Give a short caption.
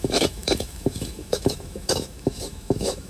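A wok of greens simmering with a soft steady hiss.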